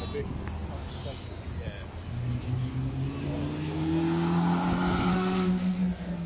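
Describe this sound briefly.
Sports car engine accelerating past on a hillclimb course.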